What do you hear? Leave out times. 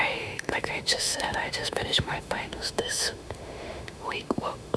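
Close-miked whispering in two stretches, with short sharp clicks scattered between the phrases.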